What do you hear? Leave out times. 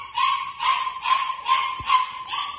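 A puppy yapping in play.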